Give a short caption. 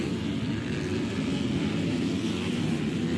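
Several motocross bike engines running together on the track, each revving up and down so their pitches overlap and waver.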